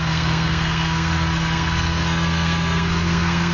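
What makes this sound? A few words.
aircraft engine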